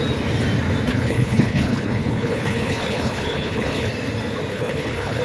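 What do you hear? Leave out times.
Double-stack intermodal freight cars rolling past at close range: a steady heavy rumble of steel wheels on rail, with a faint high squeal from the wheels at times.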